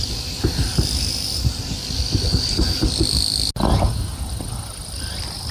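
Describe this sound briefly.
Insects trilling in a steady high-pitched chorus that swells and fades, with a few faint low taps.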